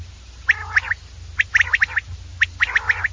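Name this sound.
quail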